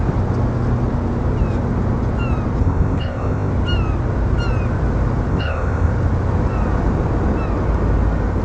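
A bird calling over and over in short, falling, mewing notes, about two a second, over a steady low mechanical rumble.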